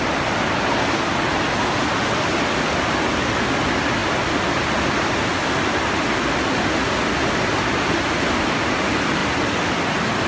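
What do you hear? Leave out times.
Whitewater of the Partnach, an alpine mountain river, rushing through a narrow rock gorge: a steady, unbroken rush of water.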